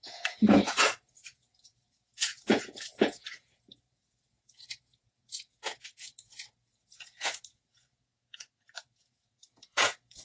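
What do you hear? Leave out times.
Handling noises on a repair bench: scattered light clicks and taps with a few short, louder knocks.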